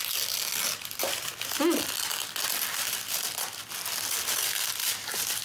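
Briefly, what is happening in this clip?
Tissue paper crinkling and rustling in irregular crackles as a wrapped bundle is opened by hand.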